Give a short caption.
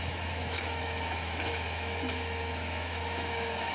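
Hitachi Zaxis 48U mini excavator working, its four-cylinder Yanmar 4TNV88 diesel running steadily under hydraulic load as the arm digs, with a faint on-and-off whine. A few sharp knocks come through.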